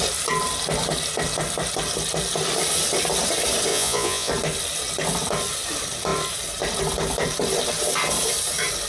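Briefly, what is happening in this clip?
Steel serving spoon stirring and scraping a frying sauce in a metal pot.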